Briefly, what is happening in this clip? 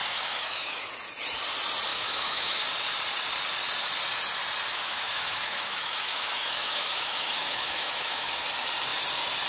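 Power drill spinning a buffing pad against a plastic headlight lens, running steadily with a high whine.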